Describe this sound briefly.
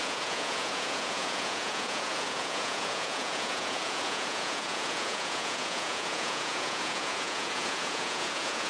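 Small creek in flood, swollen with storm runoff, rushing loudly and steadily as white water over rocks and small drops.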